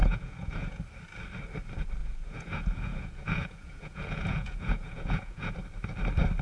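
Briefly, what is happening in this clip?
Off-road motorcycle ridden down a rough dirt trail: a muffled engine with irregular jolts and rattles as the bike bounces over the bumpy ground.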